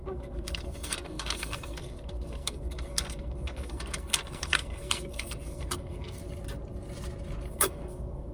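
Steady low hum inside a car with the engine running, overlaid by irregular soft clicks and rustles of paper food wrappers and a receipt being handled.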